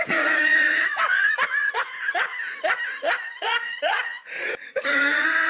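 Loud, high-pitched laughter: a long held cry breaking into a run of short ha-ha bursts, about three a second, then another long held cry near the end.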